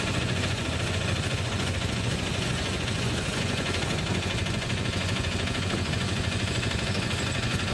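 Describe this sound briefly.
Auto-rickshaw engine running steadily under way, heard from the driver's seat, with a constant low rumble.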